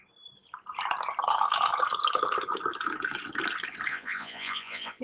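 Freshly squeezed sweet lime juice pouring in a thin stream into a glass, splashing and frothing. It starts about half a second in, and its pitch rises slightly as the glass fills.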